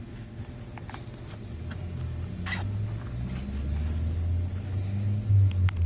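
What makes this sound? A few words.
engine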